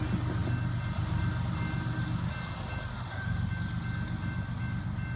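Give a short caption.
Rear EMD SD70ACe diesel locomotives of an empty coal train passing slowly and moving away.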